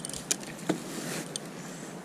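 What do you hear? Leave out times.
A landing net being worked in the water beside a fishing kayak.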